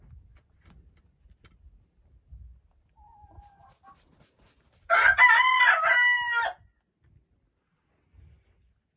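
Icelandic rooster crowing once, a single cock-a-doodle-doo about a second and a half long starting about five seconds in.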